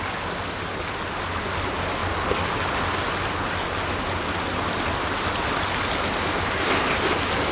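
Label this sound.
waves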